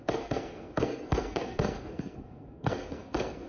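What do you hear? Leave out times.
Fireworks launching shot after shot.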